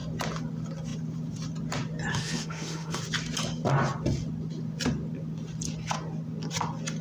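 Tarot cards being dealt onto a cloth mat: scattered soft taps, slaps and slides of cards being picked from the deck and laid down, the loudest about four seconds in, over a faint steady low hum.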